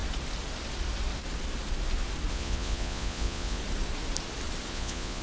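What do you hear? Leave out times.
Steady heavy rain hissing.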